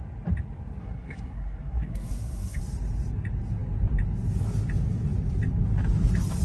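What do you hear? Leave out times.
Low road rumble inside a Tesla's cabin while it drives.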